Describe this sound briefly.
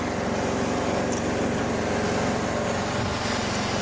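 John Deere GT262 garden tractor's engine running steadily at an even speed while the tractor pushes snow with its front blade.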